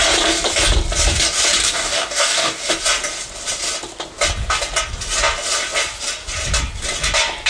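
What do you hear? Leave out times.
Hot charcoal briquettes tumbling out of a metal chimney starter onto a bed of unlit briquettes in a steel charcoal basket.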